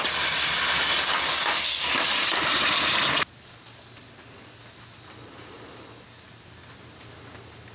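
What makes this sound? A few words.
quenching steel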